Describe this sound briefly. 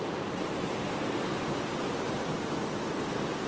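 Sea surf breaking in rows and washing over a rocky shore.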